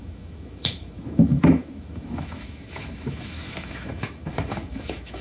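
Marker-and-paper sounds at a table: a few sharp clicks and taps about a second in, the loudest just before the two-second mark, then faint ticking and scratching of a marker tip on paper.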